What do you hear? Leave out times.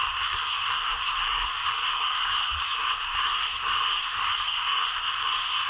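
Swamp at night: a dense, steady frog chorus.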